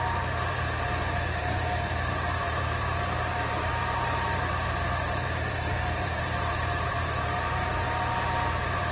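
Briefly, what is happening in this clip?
Atomstack A10 Pro diode laser engraver at work while engraving a tile.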